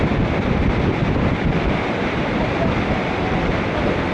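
Wind buffeting the microphone of a camera on a moving bicycle: a loud, steady rushing noise with gusty low rumble, a little stronger in the first half.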